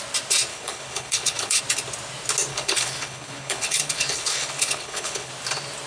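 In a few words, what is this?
lathe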